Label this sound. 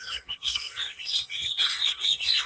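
duckling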